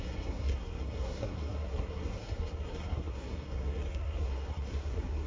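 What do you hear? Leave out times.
Steady low rumble of wind on the microphone and tyres rolling on the road while riding a bicycle.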